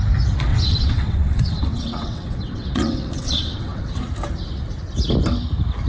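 Small birds chirping repeatedly, with a few light knocks and clatters of split kindling sticks being placed into a rusty steel fire pit.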